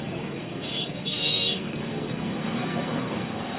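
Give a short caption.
Steady background noise at a street food stall.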